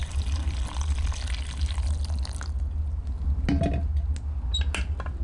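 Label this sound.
pouring water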